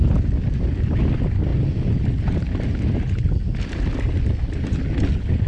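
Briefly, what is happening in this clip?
Wind buffeting the microphone as a mountain bike descends a dry, rocky dirt trail, a steady low rumble. The bike's tyres and frame clatter over the rough ground, with scattered sharp clicks and rattles.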